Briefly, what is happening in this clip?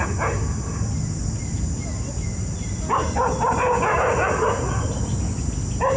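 Dogs barking.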